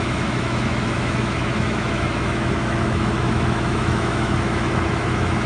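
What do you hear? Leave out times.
Massey Ferguson 1428V compact tractor running its snowblower.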